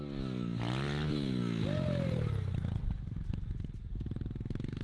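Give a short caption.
Small pit bike's engine revving up and falling back several times as it is ridden.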